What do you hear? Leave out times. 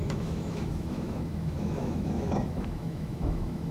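Steady low electrical hum inside a metro carriage.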